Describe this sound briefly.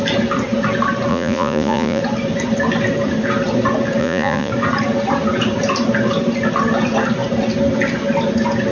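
Lavender distillate (hydrosol carrying essential oil) dripping from the still's condenser outlet into a glass oil separator during steam distillation: quick, irregular plinks over a steady low hum.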